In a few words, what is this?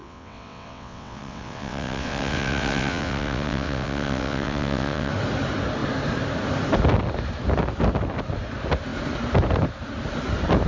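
freight train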